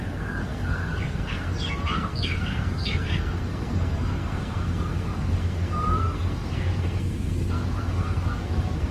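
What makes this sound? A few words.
birds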